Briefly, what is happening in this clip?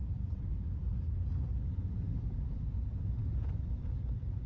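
Car driving along a country road, heard from inside the cabin: a steady low rumble of engine and tyres on the road.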